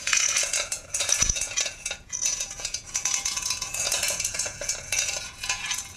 Sound effects > Objects / House appliances
Metallic rustling, tinny rattling
A field recording of random scraping, rattling and rustling with small metallic objects.
metallic, Rattling